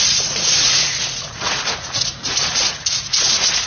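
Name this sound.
dog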